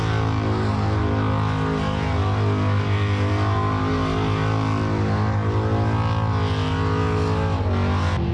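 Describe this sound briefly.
Car engine held high in the revs through a burnout, with tyre noise under it. The engine note stays steady.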